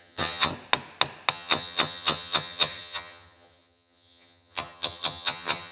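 Hammer striking a steel socket stuck on a nut clamped in a bench vise: a quick run of about a dozen ringing metal-on-metal blows, about four a second, then a pause and about six more. The blows are knocking the too-tight socket back off the nut.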